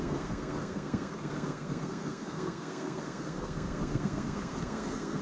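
Steady rushing noise of wind on the microphone and fat tyres rolling over hard-packed snow as an e-bike rides along at speed.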